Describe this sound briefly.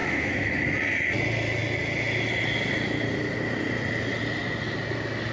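A motor scooter passes close by on the road.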